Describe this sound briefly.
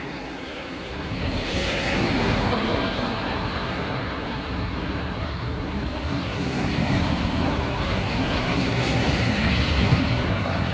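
Several vehicles passing one after another on a rain-wet street, each a slow swell of tyre swish on wet asphalt, over a steady hiss of rain.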